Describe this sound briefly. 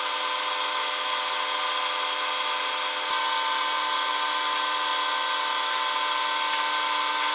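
Microwave oven running, a steady hum made of several held tones.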